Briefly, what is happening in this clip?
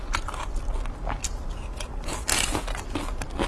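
Close-miked crunching and chewing of crispy fried grasshoppers: a dense, unbroken run of small crackles and crunches.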